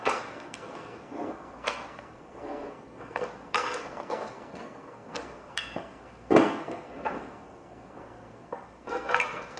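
Irregular plastic clicks and knocks as the floor head and body of a BISSELL PowerEdge Pet vacuum are handled and pushed together. The loudest knock comes about two-thirds of the way through.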